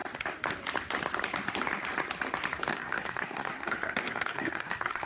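Audience applauding: dense clapping that starts suddenly just after the start.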